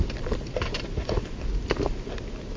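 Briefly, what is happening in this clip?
Hikers' footsteps crunching on a rocky dirt trail, an irregular run of crunches and small clicks over a low rumble.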